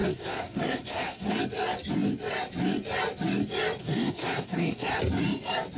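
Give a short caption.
A sharpening stone rubbed back and forth along a knife blade in a Hapstone T1 guided sharpener.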